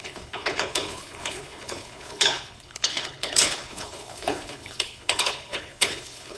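Hand ratchet wrench clicking in short back-and-forth strokes as it runs down the bolts on the spring plate cover of a VW swing-axle rear suspension, drawing the cover in gradually.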